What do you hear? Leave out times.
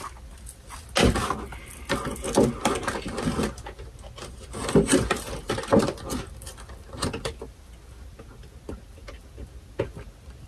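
Cardboard doll box and its packaging being handled and shaken out.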